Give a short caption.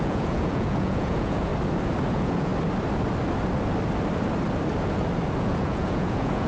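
Super heavy rainstorm pouring down with wind: a steady, loud rush of rain and wind, heaviest in the low end, with no single drops or gusts standing out.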